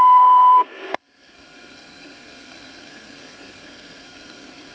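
Police radio transmission: a single loud, steady high beep lasting under a second, then a click and a few seconds of open-channel radio hiss.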